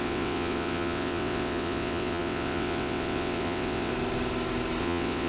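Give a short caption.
A steady machine hum with a few held tones under a hiss, unchanging throughout.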